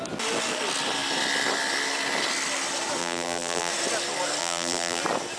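A large crowd of men talking and shouting over one another, many voices at once, getting louder about half a second in.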